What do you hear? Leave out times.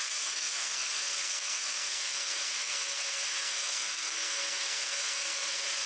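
Electric angle grinder spinning up and grinding the edge of a hardened steel lawnmower blade, with a steady high whine and a hissing grind.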